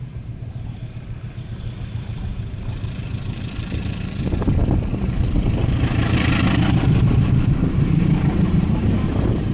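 Diesel locomotive hauling a container freight train passing close by, its engine rumble building to a peak about six seconds in as it goes underneath, then the container wagons rolling over the rails.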